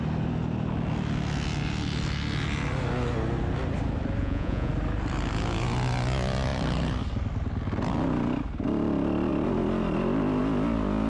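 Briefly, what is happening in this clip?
Dirt bike engine revving, its pitch rising and falling repeatedly as the throttle opens and closes.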